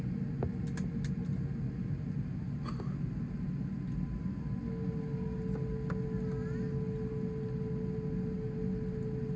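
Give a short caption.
Cabin noise of a Qantas Airbus A380 taxiing, its Rolls-Royce Trent 900 engines at low thrust: a steady, loud low rumble of engines and rolling airframe.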